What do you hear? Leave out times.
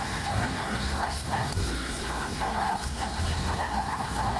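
Butter sizzling as it melts in a hot pan, stirred with a whisk in irregular scrapes.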